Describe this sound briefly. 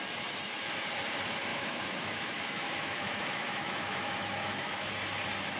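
Sawmill saw running and cutting lengthwise through a log as it is fed along the bench: a steady, loud machine noise with a hiss, unbroken throughout.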